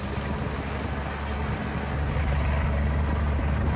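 Mercedes-Benz Unimog off-road truck driving through shallow water: its diesel engine runs steadily under load and grows louder about halfway through, over the wash and splash of water around the tyres.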